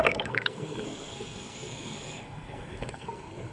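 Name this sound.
scuba regulator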